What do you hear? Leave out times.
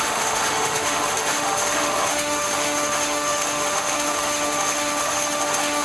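1885 Ober copying lathe running steadily: a constant mechanical whine with several steady tones over the rattle of its belt-and-gear drive.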